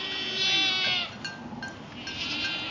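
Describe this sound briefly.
Kiko goats bleating as the herd comes in: about four long, wavering calls one after another.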